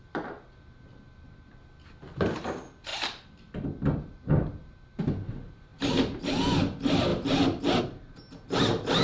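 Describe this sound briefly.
Cordless drill driving wood screws into an oak seat riser in several short runs with pauses between.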